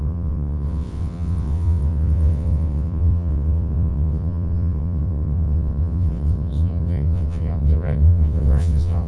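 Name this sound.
car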